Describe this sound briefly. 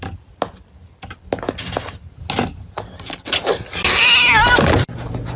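Light clicks and taps.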